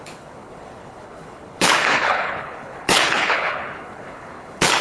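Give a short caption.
Gunshots, each with a long trailing echo.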